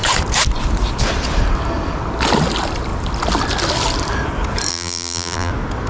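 Spinning reel being wound in against a hooked pike, its mechanism ticking, with splashing as the fish thrashes at the surface.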